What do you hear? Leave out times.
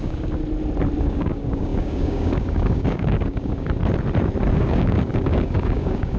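Wind buffeting the microphone on a moving Vespa LXV 150 scooter, with the scooter's single-cylinder engine running underneath as a faint low hum.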